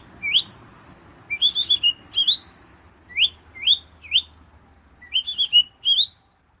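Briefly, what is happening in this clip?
Cockatiels calling.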